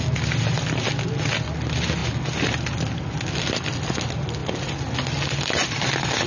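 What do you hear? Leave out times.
Plastic bubble wrap being handled and crinkled by hand: irregular crackles.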